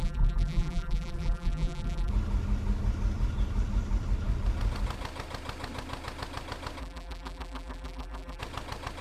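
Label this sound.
boat engine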